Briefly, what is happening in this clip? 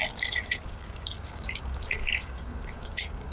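Thin stream of water poured from a metal kettle into an enamel bowl of fruit, splashing and trickling in quick, irregular drips that thin out over the pour.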